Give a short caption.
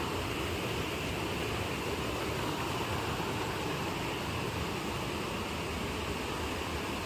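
Water pouring steadily over the steps of a small concrete weir, an even rushing sound with no breaks.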